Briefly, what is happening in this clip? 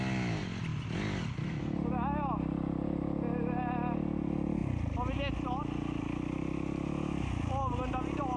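A Yamaha YZ250F dirt bike's single-cylinder four-stroke engine, heard from on the bike while riding, its revs rising and falling continually through the gears.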